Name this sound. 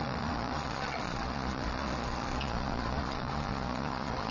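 background noise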